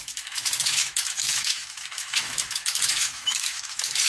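Marble Machine X running, its steel marbles clicking and clattering through the mechanism in a dense, irregular stream of small metallic impacts. The machine turns freely now that the clamp that held its gear is off.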